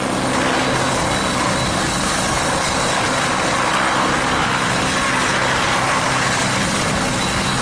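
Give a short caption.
Westland Wasp helicopter hovering low and coming in to land, its Nimbus turboshaft engine and rotors running steadily, with a thin high turbine whine over the rotor noise.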